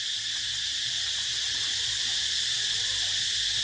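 Dense, steady chorus of tropical insects, a constant high-pitched drone, over a low steady hum.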